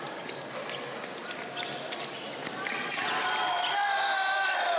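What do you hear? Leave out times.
Foil fencing exchange on a piste in a large hall.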